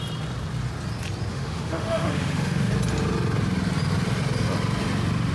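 A steady low rumble runs underneath, a little louder in the middle, with a few small clicks as a butane gas canister is fitted onto a handheld thermal fogger's gas connector.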